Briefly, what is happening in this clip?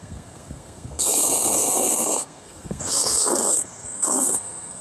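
A man slurping knife-cut noodles (jang-kalguksu) from a pot in four loud slurps.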